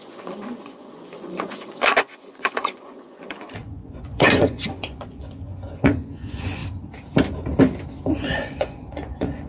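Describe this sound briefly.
Scattered clicks, scrapes and knocks of a screwdriver prising the rubber slider-pin guides out of a brake caliper on a wooden workbench.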